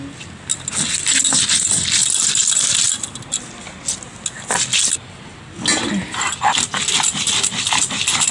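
Stone roller grinding onion and spices on a flat stone slab (sil batta): two spells of gritty scraping and clicking, the first starting about half a second in, the second about five and a half seconds in.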